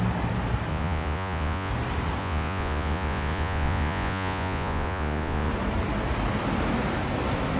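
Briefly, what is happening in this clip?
Steady city street traffic noise.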